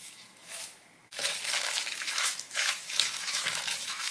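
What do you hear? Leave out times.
A thick, wet mash of sweet potato, spinach and oats being stirred with a wooden spoon in a stainless steel saucepan.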